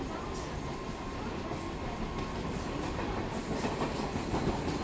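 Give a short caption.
Steady train running noise heard through the open doorway of a moving electric multiple unit, with wheels clattering over rail joints and the covered wagons of a goods train rolling close alongside on the next track.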